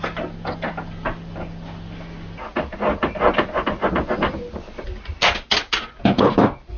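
Hands handling electrical cable and small fittings at a hot water cylinder's element terminal box: a run of small clicks and scrapes, with a few louder sharp clicks between about four and a half and six and a half seconds in. A faint low hum stops about two and a half seconds in.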